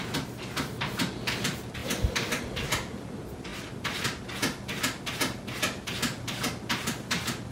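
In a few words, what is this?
cotton pad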